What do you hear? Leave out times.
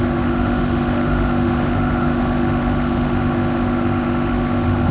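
A pilot launch's engine running steadily at a constant pitch.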